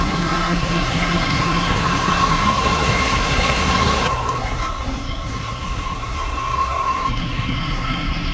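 Tractor-mounted Dalen snow blower running at work, cutting into packed snow and throwing it, over the tractor's engine rumble, with a steady high whine from the drive. The sound shifts abruptly about four and again about seven seconds in.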